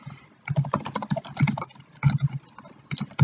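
Typing on a computer keyboard: irregular key clicks in quick runs, broken by short pauses.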